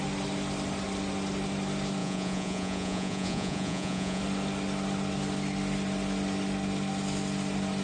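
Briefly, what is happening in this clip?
CNC machining centre running, its spindle working a slab under a coolant spray: a steady machine hum with the hiss of spraying water.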